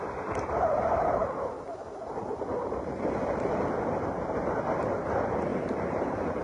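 Gusty tropical-storm wind buffeting the microphone as a steady, rough rush.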